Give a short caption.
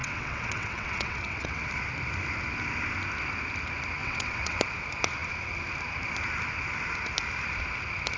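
Steady chorus of crickets trilling, with scattered sharp crackles and pops from a campfire.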